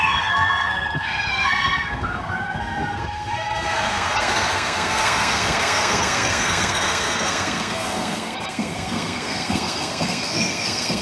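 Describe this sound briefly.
Big Thunder Mountain Railroad mine-train roller coaster running on its track: steady rumble and rattle of the cars and wheels.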